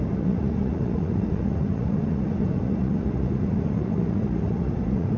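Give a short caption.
Boeing 787-9's Rolls-Royce Trent 1000 turbofan engines heard from inside the passenger cabin at cruise altitude: a loud, steady, unchanging jet engine and airflow hum, strongest in the low range.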